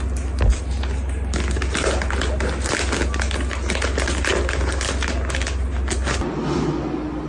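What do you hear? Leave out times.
A clear plastic packaging bag crinkling and crackling as it is handled.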